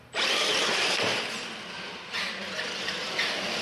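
Two radio-controlled monster trucks launching off the start line: a sudden rush of motor and tyre noise on a slick concrete floor, with a thump about a second in.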